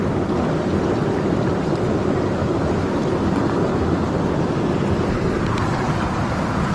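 Small rocky mountain creek running over stones in a steady rush, with a few faint splashes and ticks as a hand works in the shallow water.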